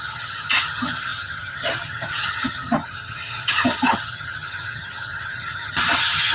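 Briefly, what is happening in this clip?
A metal spoon stirring sliced green chillies in an aluminium pressure cooker, knocking and scraping against the pot over a steady sizzle of frying.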